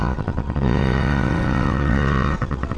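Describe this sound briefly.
A vehicle engine revving up and falling back over and over.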